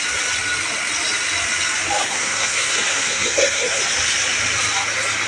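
Busy bus-station ambience: indistinct chatter of people over a steady hiss. About two-thirds of the way through, the low, steady hum of an idling coach's diesel engine comes in.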